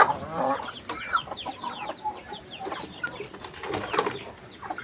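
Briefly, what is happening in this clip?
A flock of parrot-beak aseel chickens clucking softly, with many short, scattered calls throughout.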